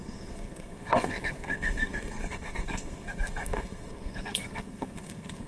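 A sharp click about half a second in, then a bird's faint run of short, rapidly repeated chirping notes, with more calls near the end.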